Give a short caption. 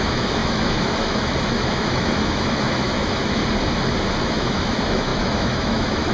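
Steady rush of a mountain stream and waterfall running over boulders: an even, unbroken noise.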